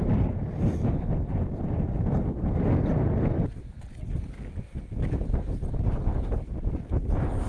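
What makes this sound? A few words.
wind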